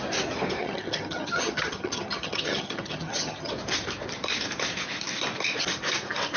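Close-up eating sounds: stir-fried noodles being slurped and chewed, an irregular run of short smacking clicks.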